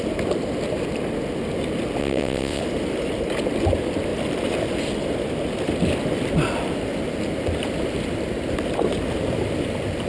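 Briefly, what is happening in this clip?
River water rushing and gurgling around a kayak, with scattered short knocks and splashes from paddle strokes against the water and hull.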